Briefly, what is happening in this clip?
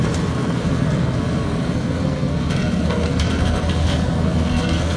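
Volvo crawler excavator's diesel engine running under work, a steady rumble with hiss.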